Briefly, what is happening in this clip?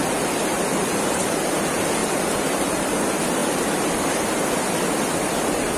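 Shallow, rocky river flowing steadily over stones: an even, unbroken water rush.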